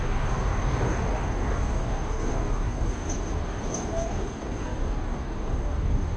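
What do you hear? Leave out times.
Steady road traffic noise, a low rumbling hiss.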